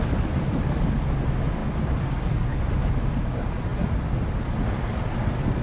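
Toyota LandCruiser 200 series 4WD driving slowly through a shallow creek crossing: steady low engine hum with water washing and splashing around the wheels. Wind buffets the microphone.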